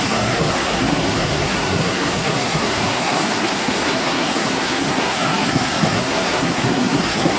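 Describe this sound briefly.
Steady, loud rushing noise of water, unbroken throughout.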